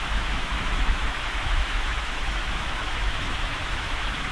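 Steady wind noise: an even hiss with an uneven low rumble of wind buffeting the microphone.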